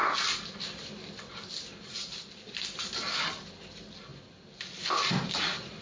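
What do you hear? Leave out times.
Kitchen knife on a wooden cutting board, cutting and peeling garlic cloves: scattered sharp cuts and crackles with pauses between.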